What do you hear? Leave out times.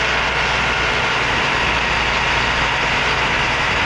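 A vehicle engine running steadily at a low level.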